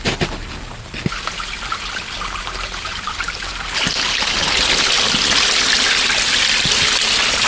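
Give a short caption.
Rain and trickling water.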